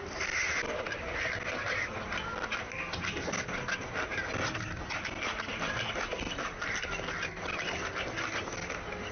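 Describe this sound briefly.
Fingers mixing wet rice with curry gravy on a plate: soft squelching and squishing, with small clicks of fingers on the plate.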